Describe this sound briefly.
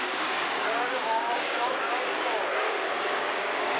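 A pack of dirt-track modified race cars running, their V8 engines revving up and down through the turns, with voices mixed in.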